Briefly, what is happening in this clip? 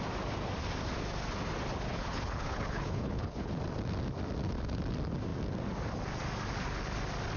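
Sprint go-kart engine running at speed.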